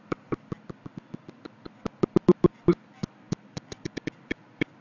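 A rapid, irregular run of clicks, several a second, each carrying a sliver of a man's voice: video-call audio breaking up over a poor connection.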